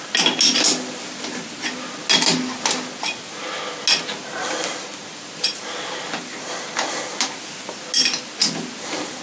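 Hex key working the screws that hold a Schaublin SV52 milling head: irregular sharp metal clicks and taps with quiet gaps between them, the loudest about eight seconds in.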